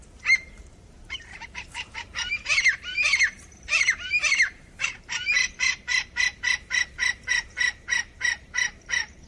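Swamp francolin calling: a few scattered notes, then loud notes that fall in pitch, then a steady run of short, evenly spaced calls about four a second.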